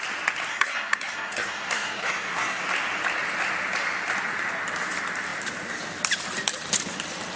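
Steady applause and crowd noise, with a few sharp clicks of a table tennis ball being struck in a rally near the end.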